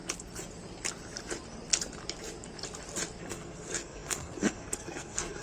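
Close mouth sounds of a person eating by hand: biting into a raw spring onion stalk, then chewing rice and curry, with short crisp clicks and smacks about twice a second.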